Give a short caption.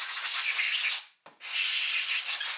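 Compressed-air blow gun blowing carb cleaner off a TH400 transmission pump half: two long blasts of air.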